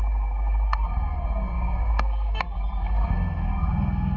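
Honda Shadow cruiser's V-twin idling at a stop among idling scooter engines, with a few sharp clicks. About three seconds in, the engines pick up as traffic pulls away at a green light.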